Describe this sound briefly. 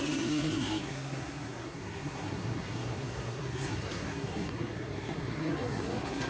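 Busy city street traffic: a steady rumble of passing cars and their engines, with voices of passers-by mixed in.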